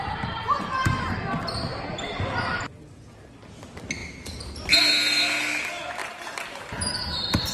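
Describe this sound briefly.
Basketball game sound in a gymnasium: a ball bouncing on the court with voices echoing around the hall.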